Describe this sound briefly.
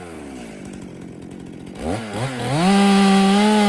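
Stihl MS261C two-stroke chainsaw with a 0.325-pitch chain cutting a log at full throttle.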